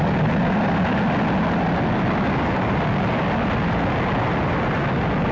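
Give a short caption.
B-1B Lancer bomber's four afterburning turbofan engines on a takeoff run, swelling louder as the jet approaches.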